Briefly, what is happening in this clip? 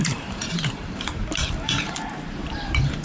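Metal spoons clinking and scraping against ceramic plates of rice porridge, in irregular scattered clinks as the children eat.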